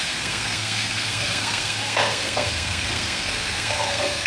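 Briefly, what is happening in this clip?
Beef shank sizzling as it is stir-fried in a frying pan, a steady hiss with the stirring utensil scraping and tapping against the pan now and then.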